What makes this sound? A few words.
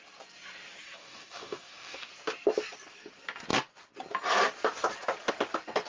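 plastering trowel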